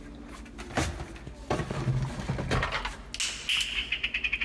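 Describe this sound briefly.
Clicks and knocks of household items being handled on pantry shelves.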